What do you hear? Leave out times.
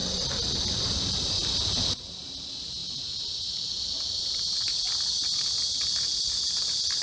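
A steady, high-pitched chorus of insects.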